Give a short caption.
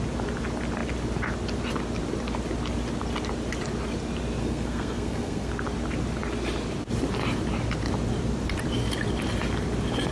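A cat eating soft chicken cat food from a stainless steel bowl: wet chewing and mouth smacks with many small scattered clicks.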